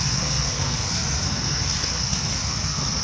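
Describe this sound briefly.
Steady high-pitched drone of cicadas with an unchanging pitch, over a low rumble.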